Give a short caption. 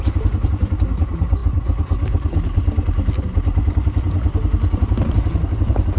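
Small motorcycle engine running at low speed as the bike goes slowly down a rough, rocky, waterlogged dirt lane, with frequent knocks and rattles from the bumps.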